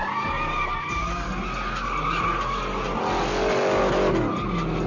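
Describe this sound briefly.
Pontiac GTO's V8 revving up and down while doing donuts, its rear tyres squealing in one long, wavering screech.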